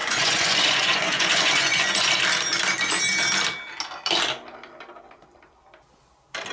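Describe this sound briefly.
A handful of small plastic balls clattering and rolling down the plastic tracks of a block marble run, in two dense waves.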